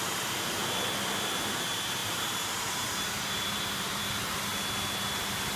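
Blow dryer running steadily: a constant rush of air with a low motor hum and a faint high whine.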